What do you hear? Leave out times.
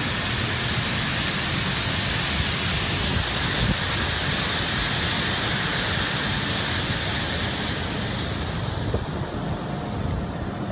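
Wind buffeting the microphone over a low rumble.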